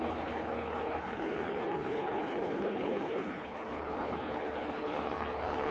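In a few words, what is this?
paramotor engine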